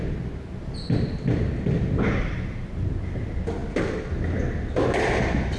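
Squash ball being played: sharp racquet strikes and ball smacks off the court walls, irregularly spaced one to two a second apart, each with a short echo, along with players' footsteps on the wooden court floor.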